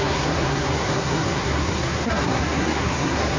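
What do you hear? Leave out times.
Perodua Kancil's small engine idling steadily at close range.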